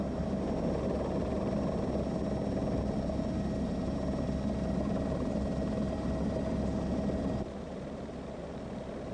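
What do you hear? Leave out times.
Helicopter running steadily, heard from aboard as the camera films from the air: a dense, even rotor and engine noise with a faint steady tone.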